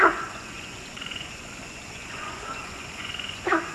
Nantou County, Taiwan - In the pool
Ecological pool, In the pool, Frogs chirping, Bird sounds
Zoom H2n MS+XY